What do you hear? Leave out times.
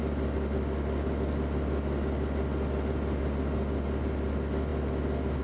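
Aircraft engine drone heard inside the cockpit, steady and loud with a strong low hum and several steady tones.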